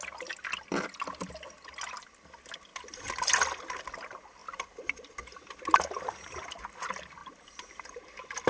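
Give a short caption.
Sea water splashing and gurgling in irregular bursts, partly muffled as the camera dips in and out of the water, while a hooked shark struggles at the side of a canoe.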